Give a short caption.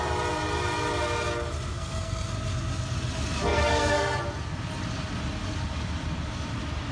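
Kansas City Southern GE ES44AC locomotive's Nathan K5LA five-chime horn sounding over the rumble of the passing train.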